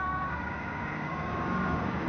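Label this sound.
siren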